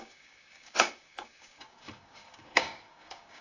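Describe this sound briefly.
Plastic dashboard air vents being pried out with a screwdriver: irregular sharp clicks, taps and scrapes of plastic and metal.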